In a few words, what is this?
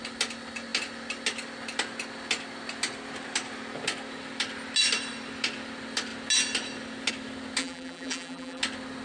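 level crossing bell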